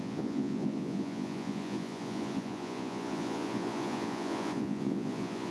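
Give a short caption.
Ocean surf breaking against a sea arch and the rocky shore: a continuous rush that swells and eases as the waves come in.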